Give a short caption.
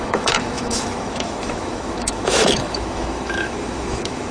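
Scattered clicks and knocks from handling a hand-crank Singer 28K sewing machine and its wooden case, in no steady rhythm.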